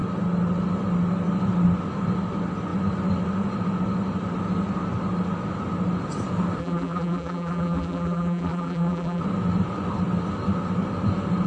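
Steady background hum: a constant low drone with a fainter higher tone over an even hiss, unchanging throughout.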